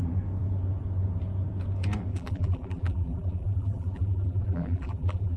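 Light plastic clicks and taps from handling a Logitech wireless keyboard and fitting its batteries, a cluster about one and a half to two and a half seconds in and a few more near the end, over a steady low hum.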